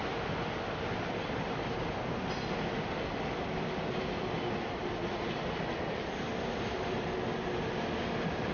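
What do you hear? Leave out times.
EF64 electric locomotive hauling a train slowly past, with a steady running rumble, faint humming tones and wheels clacking and lightly squealing on the rails.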